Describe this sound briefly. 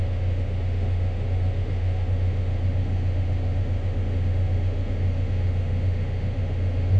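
John Deere 410K backhoe's diesel engine running, heard from inside the cab as a steady low hum.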